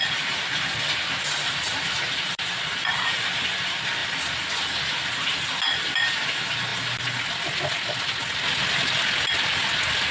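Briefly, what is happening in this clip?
Rice being washed and drained: water and wet grains hiss steadily in a stainless steel mesh strainer.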